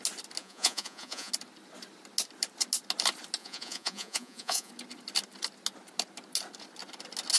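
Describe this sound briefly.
Scattered small clicks and taps of pliers and a plastic motorcycle airbox being handled.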